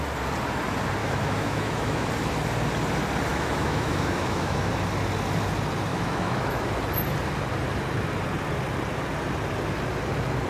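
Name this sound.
traffic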